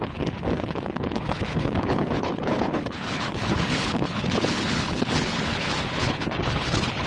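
Wind buffeting the microphone: a loud, uneven rumbling hiss that rises and falls in gusts.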